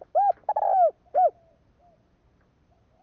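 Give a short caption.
Spotted dove cooing.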